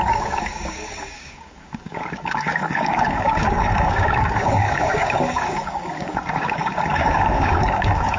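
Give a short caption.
Scuba diver breathing through a regulator underwater.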